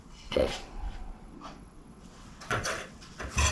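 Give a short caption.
Kitchen handling noise: a small metal pie dish is picked up and set down upside down on rolled pastry and baking paper. There are a few brief knocks and clatters.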